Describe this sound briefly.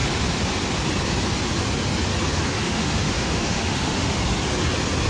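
Waterfall cascades rushing steadily: a dense, even hiss of falling water with no breaks.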